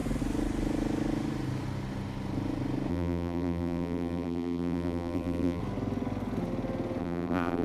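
Dirt bike engine running while riding a gravel track, its pitch stepping up and down a few times with throttle and gears. A short knock about seven and a half seconds in.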